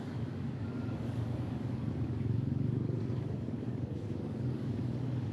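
Street traffic: a steady low engine rumble from nearby motor vehicles, swelling a little about halfway through.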